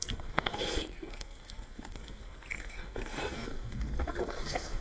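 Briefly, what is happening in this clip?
Close-miked eating of sheep brain wrapped in sheep tripe: wet biting, chewing and mouth smacks, heard as many irregular clicks.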